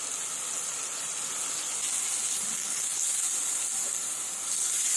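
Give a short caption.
Sliced common puffball mushrooms sizzling as they fry in melted butter in a frying pan.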